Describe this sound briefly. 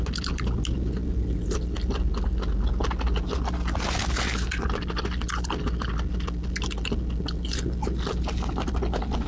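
Close-miked biting and chewing of crisp persimmon slices, many short crunches throughout.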